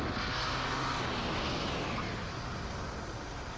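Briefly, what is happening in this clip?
Yamaha R15 V3's single-cylinder engine off the throttle, its pitch falling steadily as the bike slows for a stoppie, down to slow, separate low-rev firing pulses.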